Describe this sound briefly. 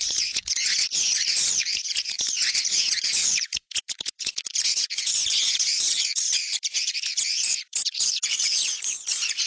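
Recorded swiftlet lure call: a dense, continuous chatter of high twittering chirps from edible-nest swiftlets, played to draw the birds into a swiftlet house. It is broken by many brief gaps.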